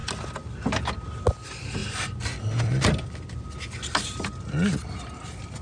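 Radiator cooling fan assembly being worked into place in an engine bay by hand: scattered knocks and clicks of plastic and metal parts, the sharpest about two and a half seconds in.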